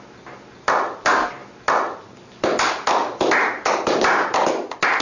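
A slow clap: single hand claps, each with a short echo, starting about a second apart and speeding up into a quicker run of claps in the second half.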